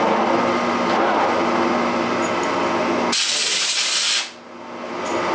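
Metal lathe running steadily as a single-point threading tool takes a light finishing pass on a rifle barrel's threaded tenon. About three seconds in comes a loud hiss lasting about a second, then the sound drops away sharply.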